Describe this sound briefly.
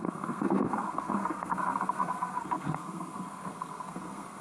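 Shallow stream water flowing and gurgling over gravel, heard underwater through an action camera's housing, with scattered small ticks and clicks.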